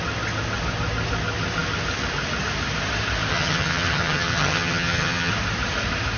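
Steady hiss of heavy rain and tyres on a wet street, under the low steady hum of car engines idling and moving in traffic, with a faint fast regular ticking throughout.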